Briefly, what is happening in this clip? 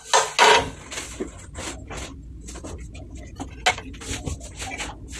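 Handling noises of a circuit board and tools on a hard tabletop: sharp knocks and clicks.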